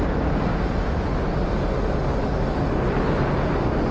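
Falcon 9 rocket's nine first-stage Merlin engines during ascent: a steady, deep rumble, heaviest in the low end.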